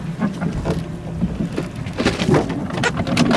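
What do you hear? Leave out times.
Water slapping and splashing against a small fishing boat's hull, with irregular knocks and clatter on the boat, over a steady low hum.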